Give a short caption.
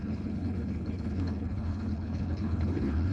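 Polaris Indy Lite 340 snowmobile's small two-stroke engine running at a steady idle with the hood up.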